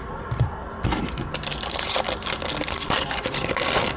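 Foil wrapper of a Prizm basketball card pack being torn open and crinkled by hand: a dense crackling full of small clicks that starts about half a second in and runs nearly to the end, with a single knock shortly before it.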